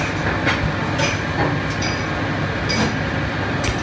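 Commercial kitchen din: a steady mechanical drone, cut by sharp clinks and clatters of metal pans and utensils about once a second.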